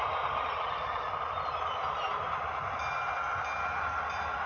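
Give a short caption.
Model locomotive running sounds from its Soundtraxx Tsunami2 sound decoder as the little Gn15 train pulls away: a steady, even rushing sound.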